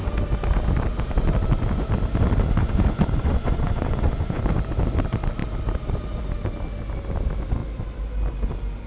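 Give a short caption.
Engine of a Cadillac Gage V-100 armored car, heard from inside the cabin.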